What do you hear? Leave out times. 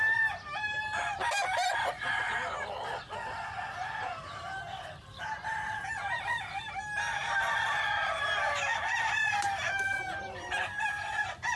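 Gamecocks crowing, several overlapping one another, with clucking between the crows.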